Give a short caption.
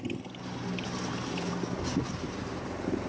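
Small gasoline engine of a Yardmax tracked power wheelbarrow (track dumper) running under load as it climbs a steep 6:12 wooden ramp into a shed.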